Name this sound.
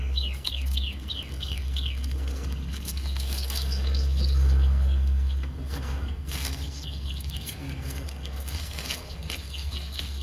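bird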